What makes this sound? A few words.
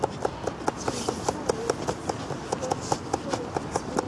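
tapping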